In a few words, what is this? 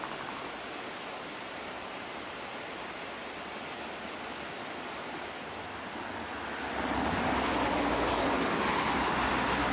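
road traffic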